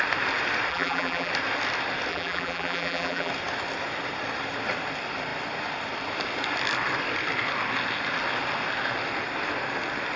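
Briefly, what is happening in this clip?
HO scale model train running along the track, heard from a camera riding on it: a steady rolling rumble of wheels and motor, with an occasional click.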